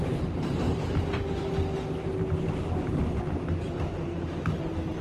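New York City Subway 7 train running, heard from inside the car: a steady low rumble with a faint whine that steps down in pitch, and a couple of sharp clicks from the wheels, the loudest near the end.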